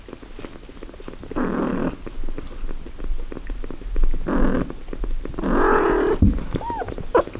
Średniak, Szczawnica, Poland - (180) Kittens attack recorder
Recording of kittens left with a recorder.